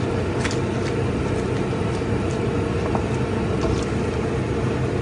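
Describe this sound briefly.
A spatula stirring and scraping through vegetables and chicken giblets in a wok of simmering curry, with a few sharp clicks against the pan, over a steady rushing noise.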